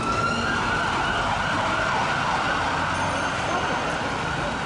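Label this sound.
siren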